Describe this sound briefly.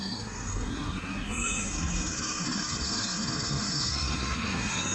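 Morning bird chorus: several birds chirping and singing.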